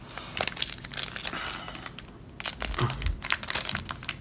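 Packaging crinkling and crackling in irregular bursts as fingers pick at a small packet from a screen-protector kit, trying to open it.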